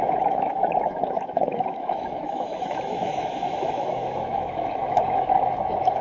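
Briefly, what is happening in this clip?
Scuba diver's breathing heard underwater.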